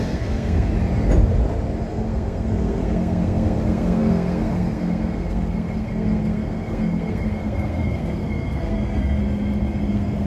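Kawasaki C151 MRT train standing at a platform: a sudden clunk with a falling whine as the doors open right at the start, then the train's steady electrical hum.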